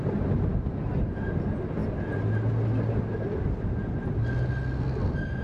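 Miniature zoo train running, heard from its open passenger car: a steady rumble, with a thin high squeal from the wheels on the curve that grows stronger past the middle.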